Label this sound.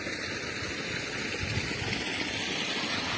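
water outflow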